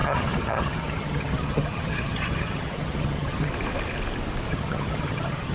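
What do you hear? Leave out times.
Kayak paddle strokes in calm water: the blades dip and splash in short runs.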